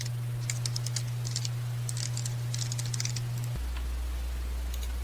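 Typing on a computer keyboard: a quick run of soft key clicks that stops about three and a half seconds in, over a low steady hum.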